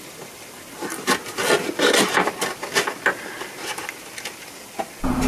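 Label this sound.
blade scraping wood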